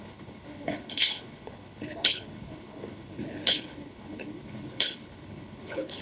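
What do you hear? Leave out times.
A person gulping a drink from an insulated water bottle.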